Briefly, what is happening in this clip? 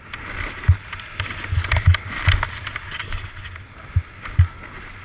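Snow hissing and scraping in surges under a rider going fast through glades, with low thumps and a few sharp knocks as bumps jolt the action camera.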